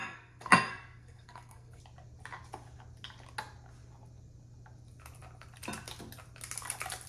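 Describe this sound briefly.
Dogs crunching and chewing hard food off ceramic plates.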